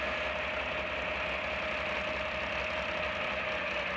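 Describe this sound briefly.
1963 Farmall 706's six-cylinder gasoline engine running steadily.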